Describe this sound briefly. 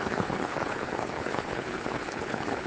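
Heavy rain falling steadily, a dense, even patter of drops on surfaces that holds at the same level throughout.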